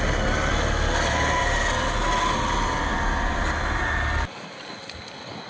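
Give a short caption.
Small electric RC crawler motor whining over a steady rumble of wind on the microphone.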